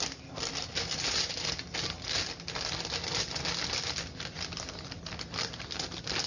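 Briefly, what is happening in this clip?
A plastic zip-top bag crinkling and rustling as it is handled and held open, with many small crackles.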